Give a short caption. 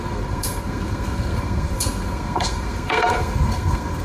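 Light clicks and knocks of shoe-cabinet parts and tools being handled during assembly.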